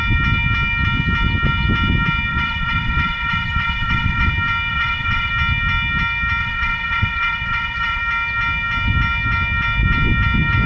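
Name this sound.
level crossing bell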